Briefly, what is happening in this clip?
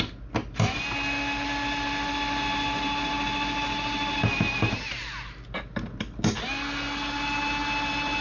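Small cordless electric screwdriver backing out screws.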